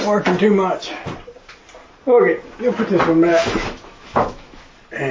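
A man's voice in three short, unclear bursts, with a few sharp knocks between them; the loudest is about two seconds in.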